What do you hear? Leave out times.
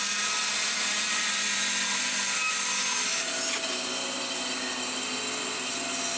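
Benchtop bandsaw running and cutting a .50 caliber brass cartridge case held in an oak V-block jig, with a changing whine as the blade works the cut.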